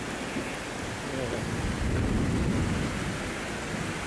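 Heavy rain pouring steadily, with a low rumble of thunder swelling about two seconds in.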